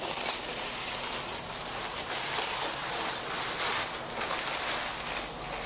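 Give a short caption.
Plastic bag crinkling and rustling without a break as a flat-screen TV is pulled out of it by hand.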